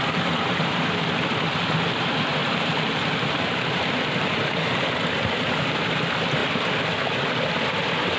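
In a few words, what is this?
waterfall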